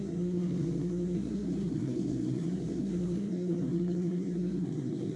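Pressure washer's motor running steadily with an even hum, the hiss of its water spray faint.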